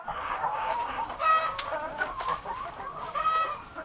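A flock of caged laying hens clucking and calling together, many voices overlapping. Two louder, drawn-out hen calls stand out, about one and a half seconds in and again near the end.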